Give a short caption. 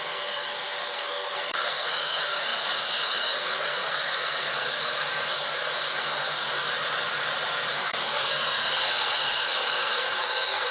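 Band saw running and cutting through thick stacked pallet boards: a steady motor whine with the hiss of the blade in the wood.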